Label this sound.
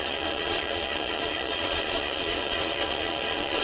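lathe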